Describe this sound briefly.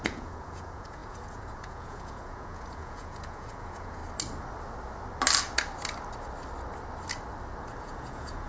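Scattered small clicks and metallic taps as screws are turned and worked out of the metal frame of a 3.5-inch hard drive with a screwdriver and fingers.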